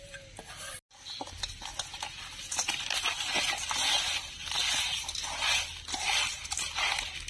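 Hands mixing granulated sugar into boiled winter melon pieces in a stainless steel bowl: a gritty rustling with many small clicks. It starts after a brief dropout about a second in.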